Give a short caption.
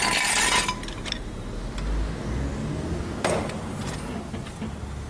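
Trolley jack being worked to lower the car off its axle stand.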